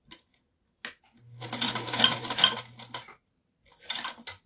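Singer Featherweight 221 sewing machine stitching in reverse for about two seconds: the motor's steady hum under a rapid clatter of needle and mechanism. Two light clicks come before it, and a shorter burst of stitching near the end.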